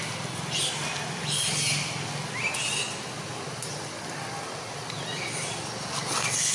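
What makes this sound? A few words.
chirps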